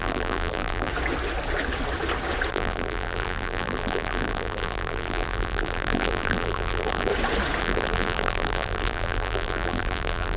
canal, Drava river, Zrkovci, Slovenia - under small bridge